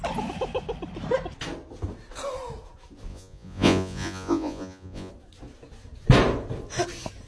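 Small dog barking: a few loud single barks a couple of seconds apart, the last two close together.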